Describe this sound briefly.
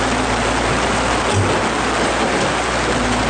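Heavy rain pouring down steadily, with a low steady hum underneath.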